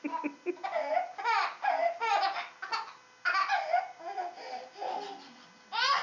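A toddler laughing in repeated short bursts with brief pauses between them, including a quick run of laughing pulses near the start.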